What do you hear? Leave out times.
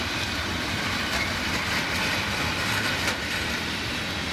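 Rail wagons rolling past, their wheels clicking steadily over the rail joints.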